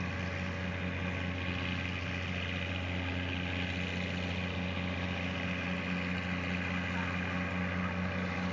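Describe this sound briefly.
Tractor engines idling steadily with a low drone, from an antique Oliver tractor and the pulling sled's tow rig.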